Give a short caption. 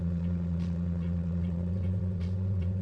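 Car engine running under a heavy electrical load from a carbon-pile load tester.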